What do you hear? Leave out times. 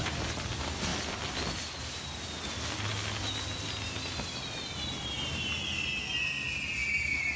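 Fireworks on a burning torito (pyrotechnic bull).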